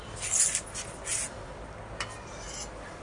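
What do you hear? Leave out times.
Short, repeated scraping and scuffing on a concrete floor as a civet is pinned and moved with a metal rescue hook and tongs.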